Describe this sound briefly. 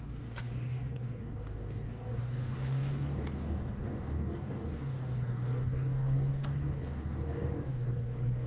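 Mercedes-Benz Citaro city bus's diesel engine running steadily at idle.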